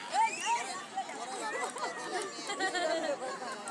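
Several voices chattering over one another, with a loud high-pitched call about half a second in.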